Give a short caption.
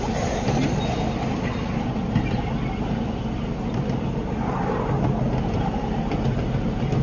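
Miniature ride-on park railway trains: a steady running noise of a train on the narrow-gauge track.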